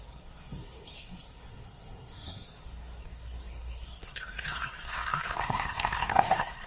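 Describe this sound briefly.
A few sharp knife clicks on a wooden cutting board while ladyfinger biscuits are cut.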